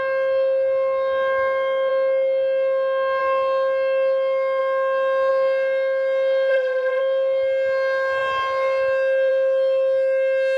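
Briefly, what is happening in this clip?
Federal Signal T-128 outdoor warning siren sounding a steady alert tone: one constant high pitch with no rise or fall. The tone swells and fades slightly as the rotating head sweeps around.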